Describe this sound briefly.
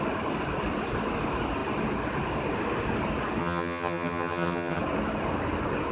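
Steady noise inside the cab of an R160A subway car, with a few faint clicks scattered through it.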